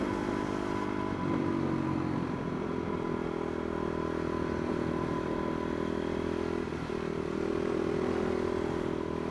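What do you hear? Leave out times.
Husqvarna SMR 510 supermoto's single-cylinder engine heard from on board while riding. Its note repeatedly climbs under throttle and drops back on gear shifts and corner entries.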